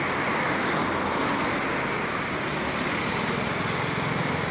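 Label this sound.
road traffic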